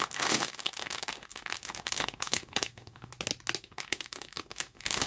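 Clear plastic packaging bag crinkling as hands squeeze a foam squishy toy through it: an irregular run of sharp crackles that cuts off suddenly near the end.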